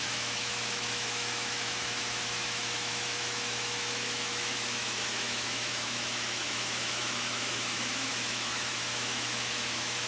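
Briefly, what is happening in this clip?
Steady rushing water noise with a constant low hum beneath it.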